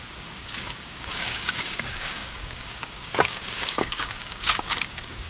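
Split firewood pieces knocking against each other as they are set on a stack: some scraping about a second in, then a few sharp knocks, two of them close together near the end.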